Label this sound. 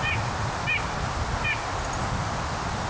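nuthatch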